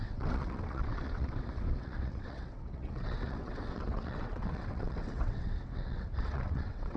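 Wind buffeting the microphone of a mountain bike descending fast on a dirt trail, over a constant rumbling rush of tyres and frame.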